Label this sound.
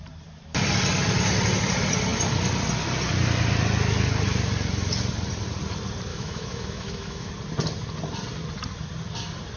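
engine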